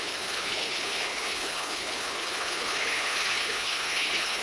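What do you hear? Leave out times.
Peppercorn A1 Pacific steam locomotive 60163 Tornado letting off steam: a loud, steady roar of escaping steam from a locomotive standing with a full head of steam.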